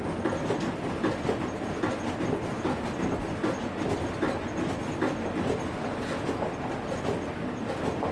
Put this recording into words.
Duplicator, Sony Hi-MD MZ-RH1+Sony ECM-MS907